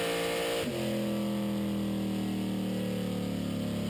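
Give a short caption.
A 1981 Chevrolet Malibu drag car's engine heard from inside the cabin.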